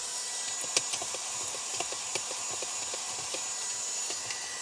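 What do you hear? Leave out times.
Brigii MX30 cordless handheld vacuum with a brushless motor, running steadily: rushing air with a constant high whine. Scattered sharp clicks and ticks come through as it picks up debris from the console.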